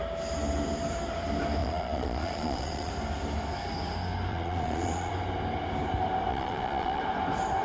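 Running sound of a JR East E217-series electric train, motor car MoHa E217-31: the traction motors' whine rises slowly in pitch as the train gathers speed, over a steady wheel-on-rail rumble.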